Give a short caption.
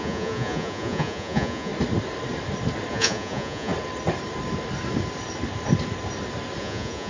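MEMU electric passenger train running along the track, heard from on board: a steady rumble of wheels on rail, broken by irregular knocks and clatter over the rail joints, with a faint steady high tone.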